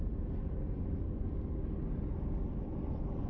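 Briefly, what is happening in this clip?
Propeller aircraft flying low past overhead.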